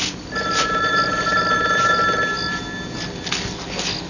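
A telephone ringing: one ring of about three seconds, starting about half a second in.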